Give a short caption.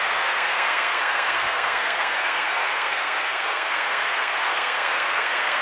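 Steady even hiss of a trail camera's microphone recording noise.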